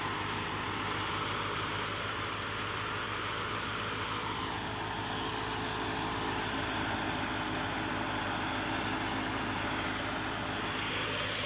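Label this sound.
tractor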